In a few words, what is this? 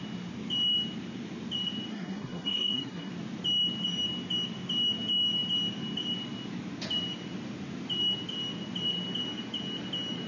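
AGV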